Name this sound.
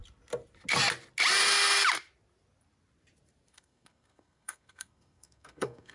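cordless drill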